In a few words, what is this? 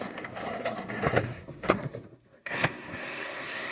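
splash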